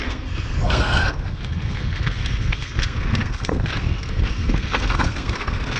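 Mountain bike moving over a dirt trail: a steady low rumble with irregular clicks and rattles, and one short rising squeak about half a second in.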